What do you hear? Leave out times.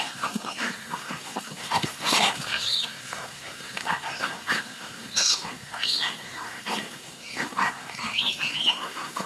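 German shepherd and Siberian husky puppy play-wrestling and vocalising.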